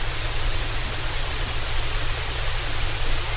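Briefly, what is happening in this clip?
Steady loud static hiss with a low electrical hum underneath, the noise floor of a live-cam microphone feed.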